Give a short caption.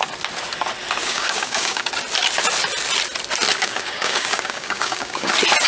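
Rummaging through discarded office supplies in a dumpster: plastic packaging and bags rustling and crinkling, with many irregular clicks and knocks of small items being shifted.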